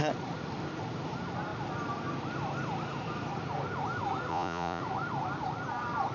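Emergency vehicle siren going by, its tone rising and falling slowly at first and then switching to a fast yelp of about four sweeps a second, over a low hum of road traffic.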